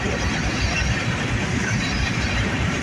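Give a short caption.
Covered hopper cars of a freight train rolling past at close range: a steady rumble of steel wheels on the rails.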